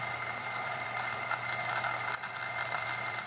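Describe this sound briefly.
KitchenAid stand mixer's motor running steadily, driving a Hario Slim conical burr coffee grinder through a right-angle drill attachment and chuck: a steady motor hum and whine over the gritty rattle of coffee beans being ground.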